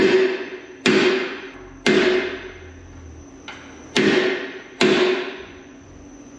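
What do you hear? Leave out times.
A sledgehammer strikes the old steel center pin, used as a driver, to pound a new bushing into the lower center-pivot bore of a John Deere 624K wheel loader.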